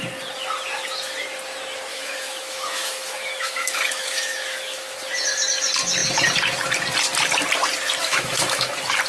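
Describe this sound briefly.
Water splashing in a metal bowl as betel leaves are washed by hand, with water dripping and trickling off the leaves as they are lifted out.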